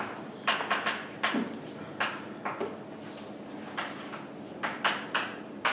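Writing on a lecture board: an irregular run of short, sharp strokes and taps, a few a second, with a lull in the middle.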